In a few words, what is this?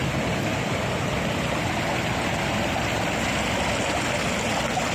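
flowing water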